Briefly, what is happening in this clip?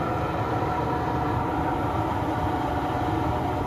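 Tractor engine running steadily at idle.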